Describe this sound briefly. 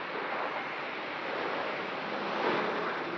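A 1000mm X-Class racing quadcopter in flight, heard from a camera mounted on the quad: a steady rush of wind and propeller noise from its 13-inch props, with a faint low hum.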